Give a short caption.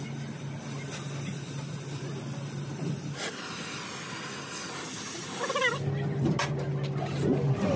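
Oxy-fuel gas torch flame hissing steadily as it heats the steel plate of a crane boom, over a low steady engine hum.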